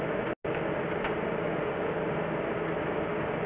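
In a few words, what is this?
machine hum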